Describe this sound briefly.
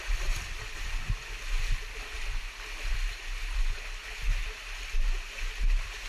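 A person wading through a cave stream.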